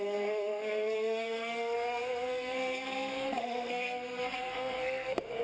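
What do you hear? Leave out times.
Race car engine working hard up a hillclimb, its pitch rising and falling again and again through acceleration, gear changes and braking for the bends.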